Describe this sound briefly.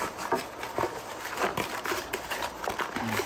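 Unboxing handling: scattered clicks and knocks of plastic parts and packaging being picked up and set down.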